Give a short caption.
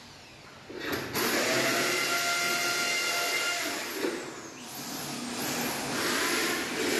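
Handheld power drill boring into a wall, run in three long bursts with short pauses between.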